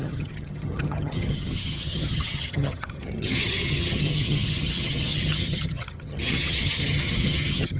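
Spinning reel cranked in spurts: a whirring that starts and stops sharply about four times, each spell lasting one to two seconds. Wind rumbles on the microphone underneath.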